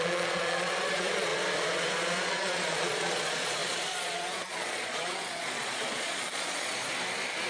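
A pack of small racing motorcycles (underbones and scooters) at high revs, several engine notes rising and falling over one another as the bikes pass.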